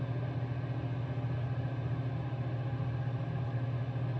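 Steady low motor hum, unchanging in pitch and level.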